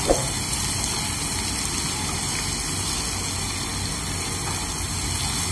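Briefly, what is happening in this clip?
Chopped onion sizzling steadily in hot oil in a nonstick kadhai as it is sautéed and stirred with a silicone spatula, with two sharp knocks of the spatula on the pan.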